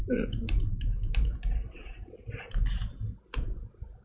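Computer clicking: several sharp clicks in quick succession about a second in, and one more near the end, as the screen is navigated to another page.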